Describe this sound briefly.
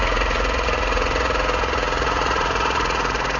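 Small pressurized rhombic-drive Stirling engine with its generator running down after its burner flame has gone out.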